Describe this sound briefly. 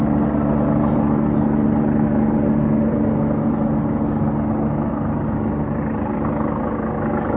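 A steady engine hum.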